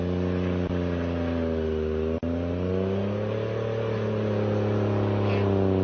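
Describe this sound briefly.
Ford Raptor pickup engine held at high revs while the wheels spin in mud.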